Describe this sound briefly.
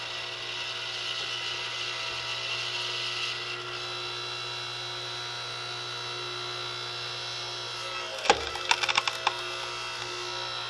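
Electric DR 5-ton log splitter running with a steady motor-and-hydraulic-pump whine as the ram drives a round into the wedge.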